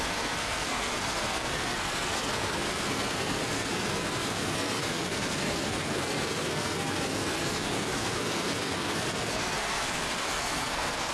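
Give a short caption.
Waterfall pouring into a churning river.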